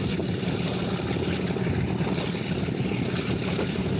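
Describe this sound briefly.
Diesel locomotive of the HBU-20 class under power in a high throttle notch, a steady engine drone as the train gathers speed.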